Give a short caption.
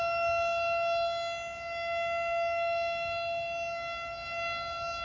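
Shabbat siren sounding one long, steady, loud tone without any rise or fall in pitch, rich in overtones: the Friday signal that the Sabbath is starting.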